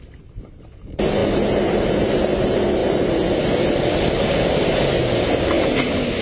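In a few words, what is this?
outboard motor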